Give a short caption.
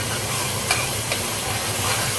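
Tomato and onion masala sizzling in an enamelled cast-iron pot while a metal spoon stirs it, with a steady low hum underneath.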